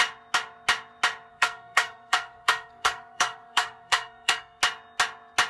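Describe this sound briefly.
Metal struck repeatedly against metal to tang a honey bee swarm, the old way of making a swarm settle.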